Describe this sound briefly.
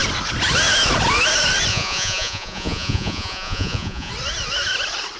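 Electric motor drive of a Traxxas E-Maxx RC monster truck on a 3S LiPo whining, its pitch rising and falling as the throttle is worked, over a rough rushing noise as the tyres churn through sand.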